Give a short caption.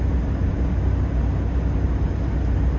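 Class 166 diesel multiple unit heard from inside the passenger saloon while running at speed: a steady low rumble of underfloor diesel engines and wheels on rail, with a steady hum.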